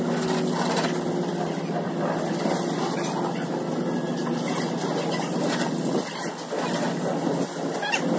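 A jet of water from a hose spray wand hitting a car's body and the wet concrete floor: a steady hissing splash, with a faint low hum underneath that comes and goes.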